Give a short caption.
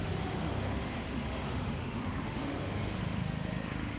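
Road traffic going by.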